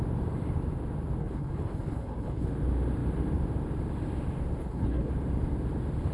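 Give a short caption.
Steady road and engine noise heard from inside a car cruising at speed on a dual carriageway: a low rumble of tyres and engine.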